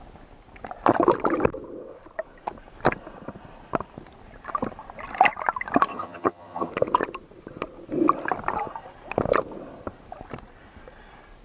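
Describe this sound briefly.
Water noise picked up by an action camera in a waterproof housing, in and under a river's surface. There are irregular stretches of sloshing water.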